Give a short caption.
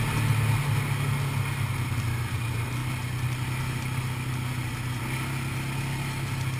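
Quad bike (ATV) engine running steadily while riding a dirt track, heard close up from the bike itself.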